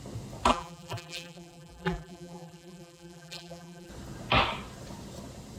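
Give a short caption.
Scattered light taps and knocks of a kitchen knife cutting cold butter into cubes against a counter-top cutting surface.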